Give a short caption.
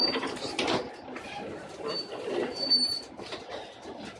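Passenger train running, heard from inside the carriage.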